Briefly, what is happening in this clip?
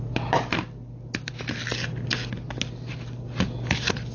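A metal spoon scraping and knocking against a plastic bowl as dressed slaw is scraped out of it: a dozen or so sharp, irregular clicks and scrapes.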